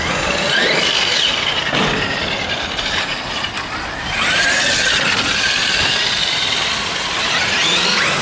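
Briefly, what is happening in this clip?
Electric RC monster trucks, among them a Traxxas X-Maxx with its brushless motor, whining up and down in pitch as they are driven over dirt jumps.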